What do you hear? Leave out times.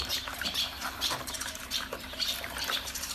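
A utensil clinking and scraping against a bowl as the liquid base for a yeast dough is stirred.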